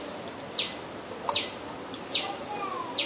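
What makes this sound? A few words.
bird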